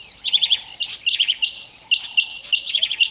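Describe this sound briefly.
Birds chirping: dense runs of rapid, high, quick chirps.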